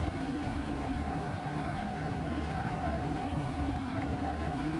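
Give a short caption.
Engine of a tour vehicle driving along a rough dirt track.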